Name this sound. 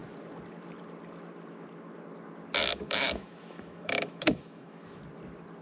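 fishing reel clicker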